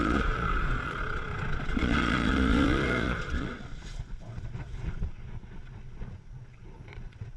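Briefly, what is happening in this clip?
Dirt bike engines revving up and easing off in repeated bursts.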